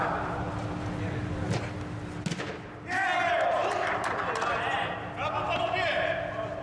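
Players' voices shouting and cheering after a goal, loudest from about halfway through, with a few sharp thuds of a football being struck, over a steady low hum.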